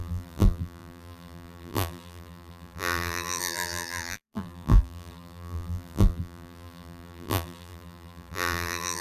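About five short, sharp taps or thumps, irregularly spaced a second or more apart, with two stretches of soft rustling noise between them.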